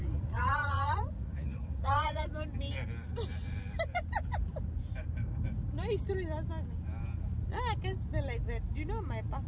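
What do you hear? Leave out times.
Steady low rumble of a car driving on a wet road, heard from inside the cabin, with voices and laughter over it.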